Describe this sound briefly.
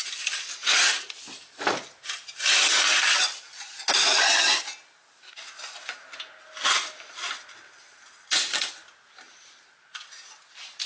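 Rusty 1950s Doepke Heiliner steel toy scraper being taken apart by hand: repeated metal clinks and scrapes as tools and parts knock against the steel body and the bench, with a wheel pulled from its axle.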